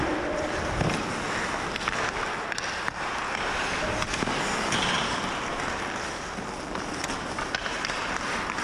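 Ice-hockey skates carving and scraping across the ice, with scattered sharp clacks of sticks and puck.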